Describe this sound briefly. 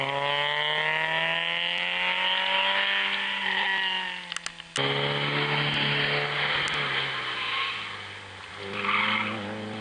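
Rally car engine revving up and falling back several times as the car accelerates and brakes through tyre chicanes, with its tyres squealing.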